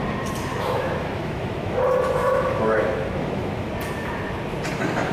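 Indistinct background voices over steady room noise, with a louder pitched, speech-like stretch lasting about a second, one and a half seconds in.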